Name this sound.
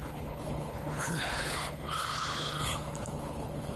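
breathing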